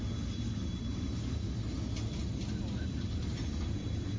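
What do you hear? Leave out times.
Freight train cars rolling past: a steady low rumble of steel wheels on the rails and joints, with a thin steady high-pitched tone running over it.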